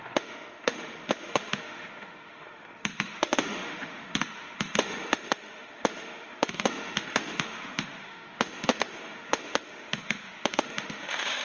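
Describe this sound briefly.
Aerial fireworks bursting in rapid, irregular bangs and pops, one after another.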